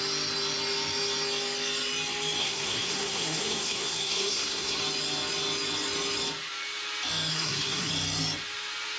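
Handheld angle grinder sharpening the edge of a steel lawn tractor mower blade: a steady motor whine with the grinding hiss of the disc on the metal, which eases briefly twice near the end.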